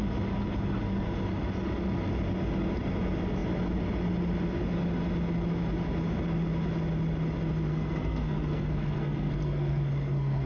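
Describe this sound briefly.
Cabin noise in a Boeing 737-800 slowing after landing: a steady loud rumble of engines and rolling wheels.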